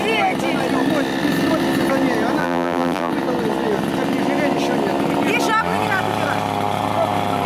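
A chainsaw engine runs steadily, then revs up about five and a half seconds in and is held at the higher pitch.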